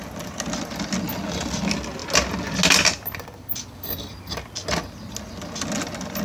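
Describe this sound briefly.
Marble-run automaton driven by a small gear motor: a low steady hum and constant light ticking from the mechanism, with glass marbles clicking along the run.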